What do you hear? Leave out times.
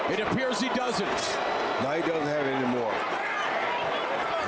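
Boxing arena broadcast audio: a steady crowd hubbub under faint TV commentary.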